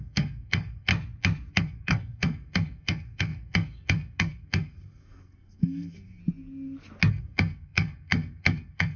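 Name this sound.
gear puller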